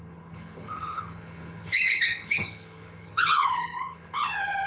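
Shih Tzu puppy crying while being groomed: two sharp yelps about two seconds in, then two drawn-out whines that each fall in pitch.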